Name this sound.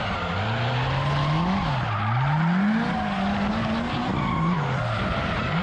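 drift car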